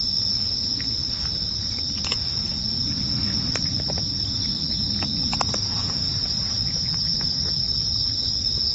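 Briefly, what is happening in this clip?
Insects trilling steadily in one continuous high-pitched chorus, with a few faint scattered clicks.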